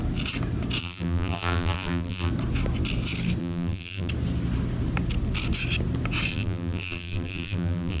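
Metal vegetable peeler scraping strips off a raw carrot: short rasping strokes repeated unevenly, about two a second.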